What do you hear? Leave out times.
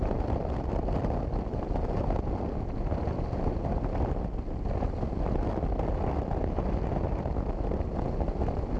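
Motorcycle cruising at steady highway speed: a constant rush of wind over the camera microphone mixed with engine and tyre noise, with no changes in speed or gear.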